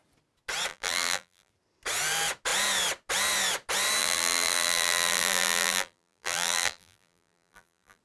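Cordless drill boring into the end of a wooden chisel handle with a long twist bit, run in seven short trigger bursts. The motor whines up at each start and winds down at each release; the longest burst lasts about two seconds.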